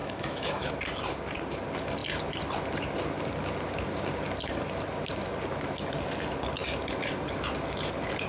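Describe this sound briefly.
Close-miked eating of sauce-coated spicy fried chicken: biting and chewing, with pieces pulled apart by hand. Many small sharp crackles and clicks come throughout.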